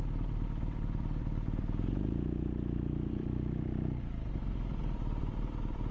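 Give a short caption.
BMW R nineT's boxer twin engine running under way, heard from on the moving bike, its steady note shifting up and down several times as speed and gear change.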